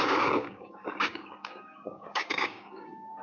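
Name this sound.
slurping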